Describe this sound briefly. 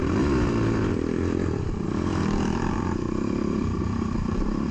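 ATV engine running continuously while being ridden, its note shifting now and then.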